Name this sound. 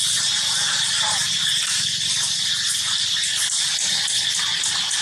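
insects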